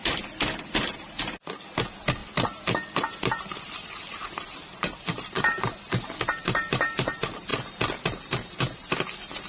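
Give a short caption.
A wooden stick pounding chili peppers and salt in a small ceramic bowl.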